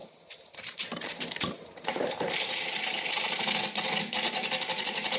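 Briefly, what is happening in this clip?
Rusty old steel knife blade being sanded by hand with sandpaper to take off the rust.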